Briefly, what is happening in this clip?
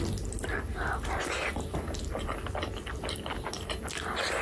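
Close-miked eating: wet chewing and mouth sounds on curry-soaked rice and chicken skin, with several louder smacks and bites. Squelches of fingers kneading the oily curry and rice come in between.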